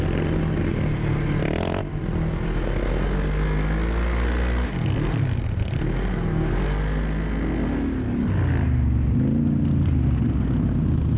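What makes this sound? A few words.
engine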